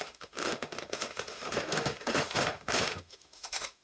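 Stiff clear plastic blister packaging crinkling and crackling as a die-cast miniature is worked out of its moulded tray. A few louder sharp clicks of the plastic come about two to three seconds in, and the sound tails off near the end.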